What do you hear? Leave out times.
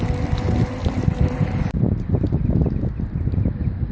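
Outboard motor of a rigid inflatable boat running steadily as the boat pulls away from the jetty.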